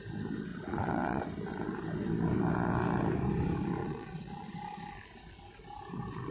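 Honda GX four-stroke engine of a backpack brush cutter with a nylon string head running, its revs rising and falling. It eases off to a lower, quieter run from about four to five and a half seconds in, then picks up again.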